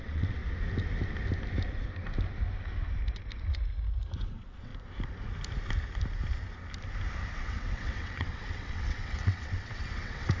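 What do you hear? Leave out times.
Skis running down an icy, hard-packed piste, the edges scraping and chattering on the ice, under a steady low rumble of wind on the camera's microphone.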